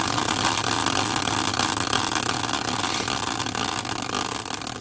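Caster wheel in a steel bracket, used as a prize wheel, spinning freely on its axle after a hand spin. It makes a steady whirring rattle that slowly grows quieter as the wheel loses speed.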